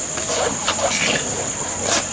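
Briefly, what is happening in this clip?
Steady high-pitched drone of insects.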